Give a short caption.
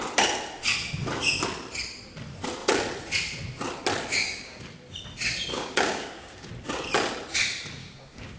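Squash rally: the hollow rubber ball cracking off racket strings.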